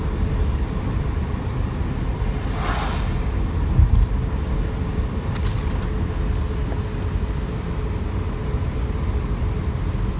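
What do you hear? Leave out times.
Steady road and engine rumble inside a moving car, with a faint steady hum.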